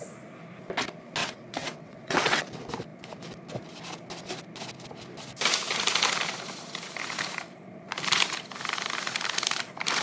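Intermittent crinkling and rustling of something being handled: a string of short noises, a longer stretch of about two seconds starting about five seconds in, then more short bursts that stop abruptly near the end.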